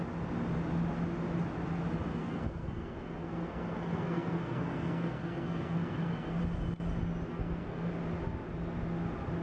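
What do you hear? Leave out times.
Taiwan Railways EMU700 electric multiple unit moving along the station platform.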